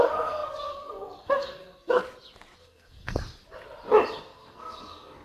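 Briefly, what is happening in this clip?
Puppies whining and yipping: a run of short, high, pitched calls.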